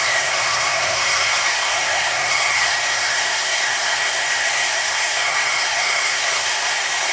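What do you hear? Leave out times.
Small handheld craft heat gun switched on and running steadily: a constant blowing rush with a high whine. It starts suddenly at the outset and does not change.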